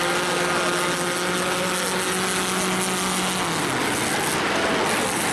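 Race car engines running around a short oval track, one engine holding a steady note, then dropping in pitch about three and a half seconds in as it backs off, over the constant noise of the others.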